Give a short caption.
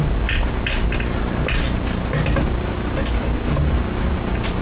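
Irregular clicks and light knocks of metal parts being handled: an airsoft AK's V3 gearbox being worked loose inside its steel receiver, the wiring snagging as it is lifted out.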